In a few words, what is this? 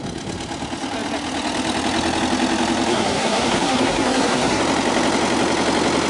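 tractor engine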